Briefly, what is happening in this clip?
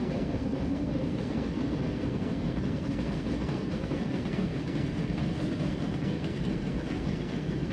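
Freight cars of a long BNSF mixed freight train rolling past: a steady rumble and clatter of steel wheels on the rails.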